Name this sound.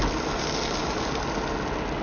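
tractor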